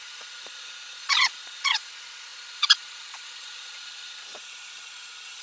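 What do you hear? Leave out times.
Scattered short scrapes and clicks, about ten of them, of 80-grit anti-slip traction tape being pressed and rolled down onto checker-plate steel, over a steady thin hiss.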